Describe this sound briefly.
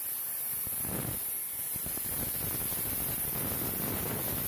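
Plasma torch on a CNC cutting table cutting 2 mm hot-rolled steel plate: the arc and its compressed-air jet make a steady, loud hiss.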